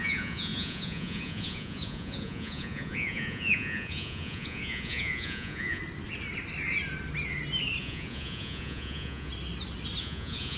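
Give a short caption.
Birds chirping and trilling over and over: quick high trills and short rising and falling chirps.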